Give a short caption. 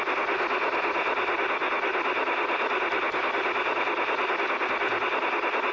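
G-scale model steam train running along its track, heard from a camera riding on it: a steady, even whir of the electric drive motor and wheels on the rails.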